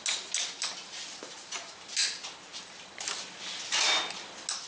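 Light metallic taps of a hammer on a pin punch, driving the float hinge pin out of a Harley-Davidson CV carburetor's cast pin ears. The taps come quickly at first, about four in the first second, then at irregular intervals.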